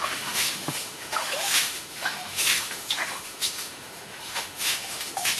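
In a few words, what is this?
water splashing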